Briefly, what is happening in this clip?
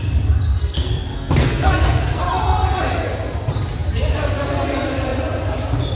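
Indoor volleyball play in an echoing gymnasium: a volleyball being struck by hands and bouncing off the wooden floor in sharp, scattered hits. Players shout and call out, over a steady low rumble.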